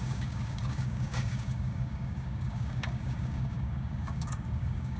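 A steady low rumble with a few faint clicks as a Fumoto oil drain valve on the engine oil pan is opened by hand.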